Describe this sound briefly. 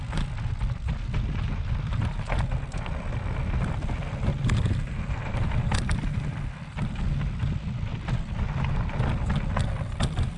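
Mountain bike ridden over rough trail.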